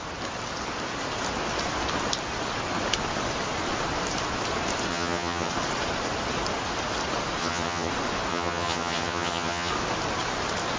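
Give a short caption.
Steady rain falling.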